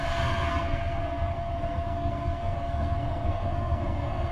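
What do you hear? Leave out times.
Lancia Delta HF Turbo heard from inside the cabin while cruising at a steady speed.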